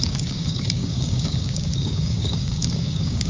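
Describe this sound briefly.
Steady low rumble and hiss with many faint crackles and clicks scattered throughout.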